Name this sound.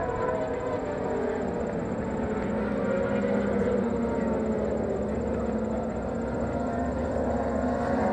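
motorcycle engines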